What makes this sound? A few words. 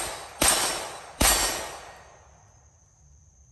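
revolver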